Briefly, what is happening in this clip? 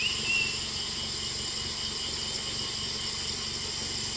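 Steady, high-pitched chorus of forest insects.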